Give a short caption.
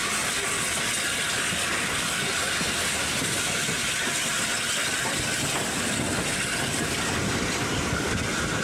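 BR Standard Class 8 three-cylinder Pacific No. 71000 'Duke of Gloucester' running under steam, heard from the footplate.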